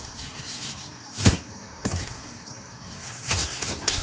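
Cardboard packaging being lifted out of a box, with one sharp knock about one and a half seconds in and a smaller one shortly after, then the plastic wrap around the safe crinkling under hands near the end.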